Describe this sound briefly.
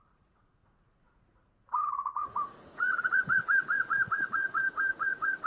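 Zebra dove (perkutut) cooing in quick staccato phrases.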